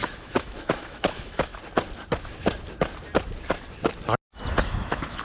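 A runner's footfalls on a paved path at a steady marathon-pace stride, about three steps a second, over a low wind rumble on the microphone. The sound cuts out for an instant about three-quarters of the way through.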